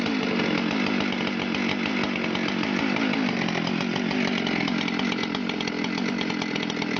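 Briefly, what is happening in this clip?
Husqvarna 394 XP two-stroke chainsaw engine running continuously.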